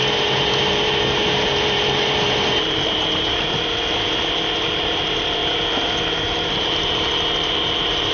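Homemade brushless electric outboard motor running under way with a steady high whine and gear noise, driving its propeller through a worn Carver outboard lower-unit gearbox. The tone shifts slightly about two and a half seconds in.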